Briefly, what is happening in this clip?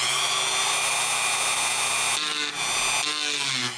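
Dremel rotary tool with a cut-off disc, grinding through the plastic ties under an N scale model railway turnout: a loud motor whine whose pitch dips and recovers as the disc bites.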